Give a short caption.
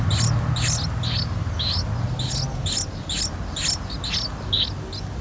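Yellow-vented bulbul nestlings begging at the nest while being fed.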